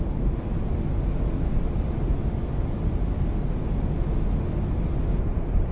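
Steady rumble of airflow and engine noise inside an Airbus A380's cockpit on final approach, with gear down and flaps full. The higher hiss thins a little near the end.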